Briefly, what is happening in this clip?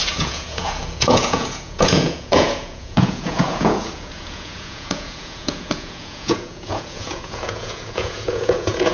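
A cardboard product box being handled.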